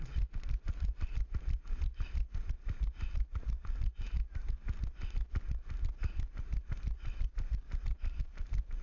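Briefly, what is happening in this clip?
Wind rumbling on the microphone of a camera carried by a running person, with a rapid run of knocks from the camera jostling in the hand. It goes on steadily throughout.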